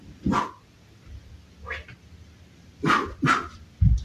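Four short, sharp vocal bursts: one about half a second in, a weaker one near two seconds, and two close together near the end.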